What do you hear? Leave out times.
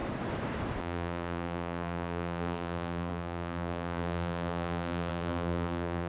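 Ocean surf breaking and washing against the rocky shore, swelling and easing, with wind buffeting the microphone.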